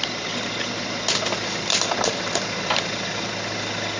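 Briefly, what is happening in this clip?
Low, steady hum of an idling vehicle engine.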